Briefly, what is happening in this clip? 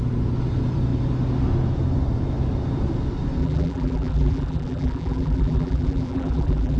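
Scania truck's diesel engine running steadily at highway cruising speed with road noise, heard from inside the cab as an even low hum.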